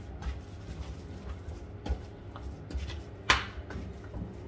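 Hands kneading soft, oiled bread dough in a metal bowl: scattered soft slaps and squelches, with one sharper slap about three seconds in.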